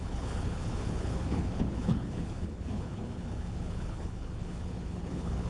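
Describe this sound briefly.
Wind buffeting the microphone on a moving ferry, gusting and easing a few times, over the steady low drone of the ship's engines and the rush of sea water.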